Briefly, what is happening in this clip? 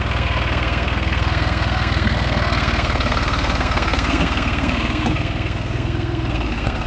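John Deere 5055E tractor's turbocharged three-cylinder diesel engine running steadily under load while driving a Shaktiman Tusker rotary tiller.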